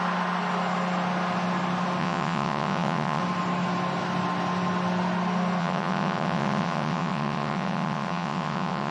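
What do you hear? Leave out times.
Arena crowd cheering a home goal.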